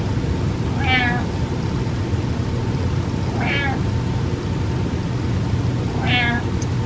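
Domestic cat giving three tiny, high-pitched meows, each short and spaced about two and a half seconds apart.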